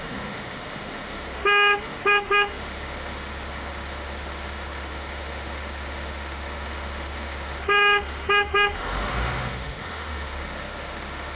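Vehicle horn honking over a steady low engine drone: one long honk and two short ones, about one and a half seconds in, then the same pattern again about seven and a half seconds in.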